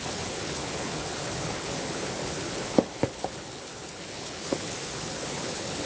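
Heavy rain falling steadily. About three seconds in come three sharp clicks in quick succession and one more over a second later, as the fill plug is taken out of the rear differential housing.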